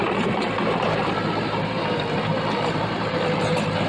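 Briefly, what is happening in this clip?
Diesel engine of earthmoving machinery running with a dense mechanical rattle.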